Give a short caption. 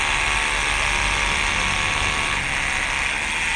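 Rotary hammer drill with an Irwin SDS Plus masonry bit hammer-drilling into a lump of reinforced concrete, running steadily under load.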